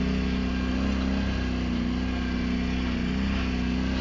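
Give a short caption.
ATV engine running under steady throttle on a dirt trail.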